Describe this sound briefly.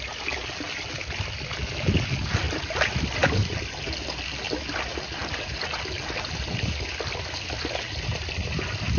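Water poured from a plastic bowl trickling and splashing over a mesh sack of cooked corn kernels in a concrete washtub, with hands rubbing the grains through the mesh to wash off their skins. A few louder bumps and splashes break in.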